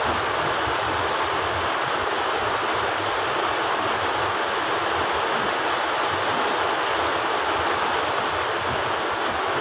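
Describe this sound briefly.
Heavy typhoon rain pouring steadily onto a road and roofs, a dense even hiss.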